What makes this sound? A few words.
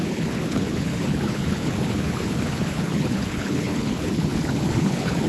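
rushing noise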